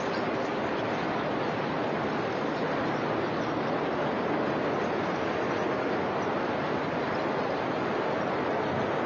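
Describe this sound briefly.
Steady rushing noise of road traffic, even and unbroken, with no single car standing out.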